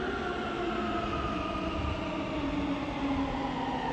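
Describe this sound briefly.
Warsaw Metro train running with its traction motors whining in several falling tones as it slows down, over a steady rumble.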